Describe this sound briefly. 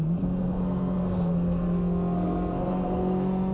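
Peugeot 106 engine heard from inside the cabin under hard acceleration, over road and wind noise. Its pitch climbs slowly through long gears and drops sharply at gear changes.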